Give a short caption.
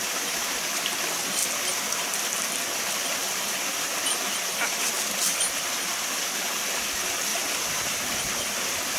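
Mountain stream running: a steady, even rush of flowing water.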